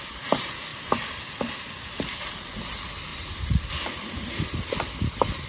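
Chicken and peppers sizzling in a frying pan, with a spatula knocking and scraping against the pan as the food is stirred, about two knocks a second at first, then irregular.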